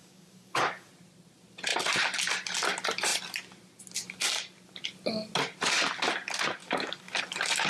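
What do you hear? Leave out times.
Crinkling and rustling of a foil blind-bag packet and a paper gift bag as toys are pulled out and handled, coming in bursts of crackling with short pauses.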